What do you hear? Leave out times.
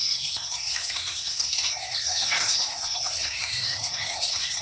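Outdoor ambience of birds calling with short, repeated chirps over a steady high drone of insects.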